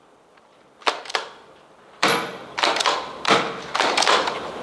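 Pump-action airsoft shotgun being racked and fired in quick succession: a double clack of the pump slide alternating with a single sharp shot, about one cycle every second and a half. Each report echoes off bare concrete walls.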